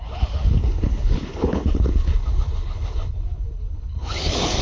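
Axial SCX10 II Unimog RC rock crawler driving up a sandstone ledge: its electric motor and gears whir, stop for about a second past the middle, and start again near the end. A few knocks of the truck on rock come about two seconds in, over steady wind rumble on the microphone.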